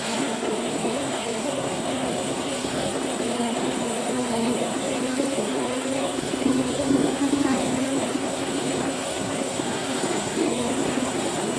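Automatic satin-finishing machine running, its abrasive brush wheels spinning on their spindle and working along an aircraft fitting: a steady whirring rush with a low hum underneath.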